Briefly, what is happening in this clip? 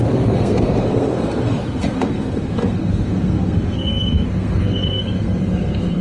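A train running at a station.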